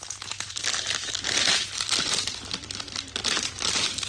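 A plastic foil snack packet crinkling and crackling in the hands as it is pulled open, loudest about one and a half seconds in.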